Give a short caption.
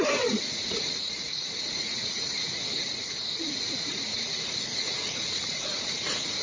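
Steady insect chorus, a high drone in the forest.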